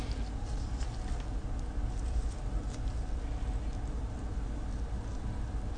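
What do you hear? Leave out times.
Steady low background hum, with a few faint light clicks from small parts being handled.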